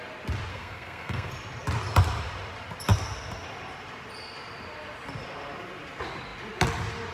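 Basketball bouncing on a hardwood gym floor: a handful of sharp thuds, ringing in the large hall, the loudest about two and three seconds in and another about six and a half seconds in.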